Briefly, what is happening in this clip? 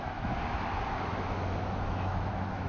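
Road traffic at a street intersection: cars and pickup trucks driving past one after another, each a swelling and fading rush of tyre and engine noise.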